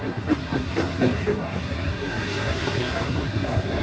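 Double-stack container freight train passing close by: a steady rumble of steel wheels on rail, with clattering and clanking from the well cars, busiest in the first half.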